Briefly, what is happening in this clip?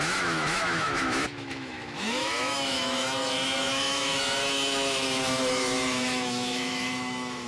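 Snowmobile engine at full throttle on a hill climb.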